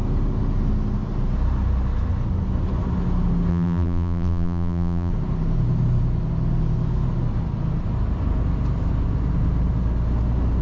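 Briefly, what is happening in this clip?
Mercedes Actros truck's diesel engine running with tyre and road noise, heard from inside the cab while driving; the engine note rises and falls a little.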